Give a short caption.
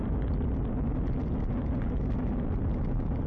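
Loud, steady rush of wind and road noise on the microphone of a camera riding along on a bike, with a steady low hum under it.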